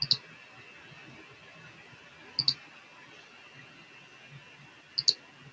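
Three faint clicks over near silence, about two and a half seconds apart, each a quick pair of strokes.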